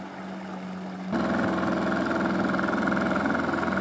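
Outboard motor of a small police patrol boat running steadily. It starts as a faint hum, then turns suddenly louder and fuller about a second in.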